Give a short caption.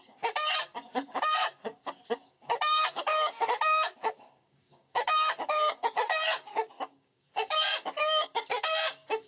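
Rooster and hens calling almost without a break: clucking and cackling in quick runs of notes, with crowing mixed in and a few short pauses.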